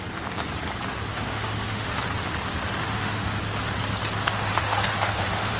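Toyota LandCruiser's V8 running slowly with a steady low hum while towing a caravan, its tyres crunching and crackling over a gravel track.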